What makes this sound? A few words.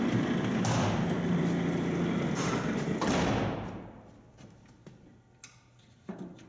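elevator door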